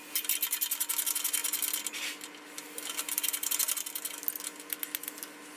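Hand ratchet clicking in fast runs of pawl clicks as a nut is spun off an exhaust support stud. The clicking is densest in the first two seconds, then comes in shorter, sparser runs.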